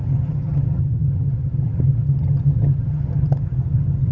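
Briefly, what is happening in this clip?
Steady wind and road rumble on an action camera riding along on a road bike at race pace, a low, even rush with no letup.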